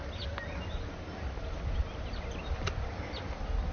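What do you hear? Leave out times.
Birds chirping faintly in short, high, scattered calls over a steady low rumble.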